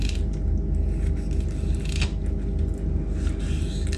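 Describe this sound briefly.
A knife filleting a trout along its backbone on a wooden cutting board: irregular soft scraping and slicing strokes, with a few sharp clicks as the blade works through the rib bones, over a steady low hum.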